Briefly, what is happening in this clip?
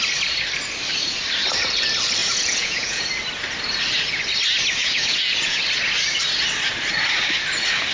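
Several songbirds singing at once, a dense mixed chorus of chirps, trills and whistles.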